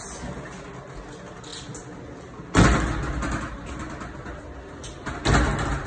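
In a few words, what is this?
door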